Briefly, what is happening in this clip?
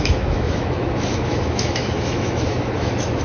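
Scattered light clicks and clinks of a dog wheelchair's aluminium frame, buckles and strap fittings being handled and fitted together, over a steady low hum.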